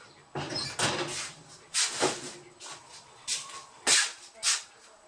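Footsteps and scuffs on a wooden parquet floor, an irregular run of short knocks with the sharpest about four seconds in.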